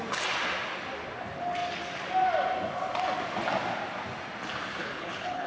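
Ice hockey play in an echoing rink: about four sharp cracks of sticks and puck against the ice and boards, a second or so apart, each ringing out in the arena.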